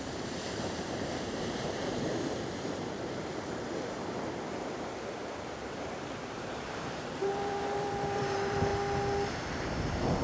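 Ocean surf washing steadily, with a single steady horn blast of about two seconds, like a foghorn, about seven and a half seconds in. A low rumble builds near the end.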